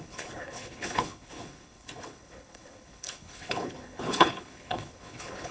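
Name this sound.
spring compressor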